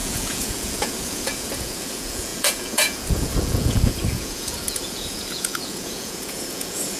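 An egg knocked twice against the rim of a small nonstick camping frying pan to crack it, two sharp taps about two and a half seconds in. A brief low rumble follows for about a second.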